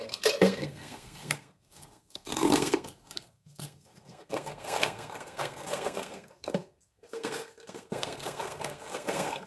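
Plastic wall-plug dowels rattling in irregular bursts as handfuls are scooped from a plastic parts box and dropped into a cut-off plastic bottle.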